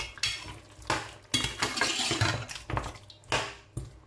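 A metal spoon stirring beef chunks in a steel pot, scraping and clinking against the pot's sides and bottom at an irregular pace.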